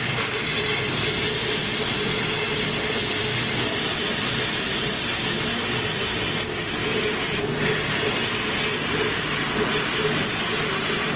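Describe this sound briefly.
Laser cutting machine running as it cuts a 3 mm sponge sheet: a steady hiss of air from the air-assist nozzle, with a steady hum underneath.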